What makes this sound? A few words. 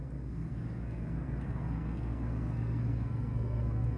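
vehicle engine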